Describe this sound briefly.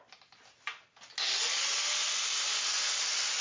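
Handheld angle grinder cutting through mild steel clamped in a vise.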